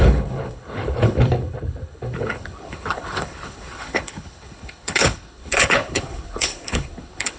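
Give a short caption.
Stainless steel chimney pipe being worked onto a wall-mounted tee and support bracket.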